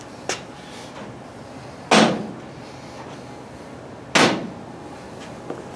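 Two sharp knocks on the pickup's wooden bed floor with its metal strips, each with a short ringing tail, about two seconds apart, after a lighter click about half a second in.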